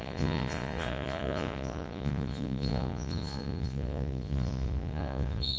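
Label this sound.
basketball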